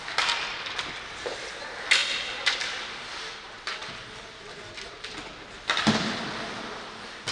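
Ice hockey play on a rink: a run of sharp clacks of sticks and puck, with skates scraping the ice between them. A heavier thud about six seconds in.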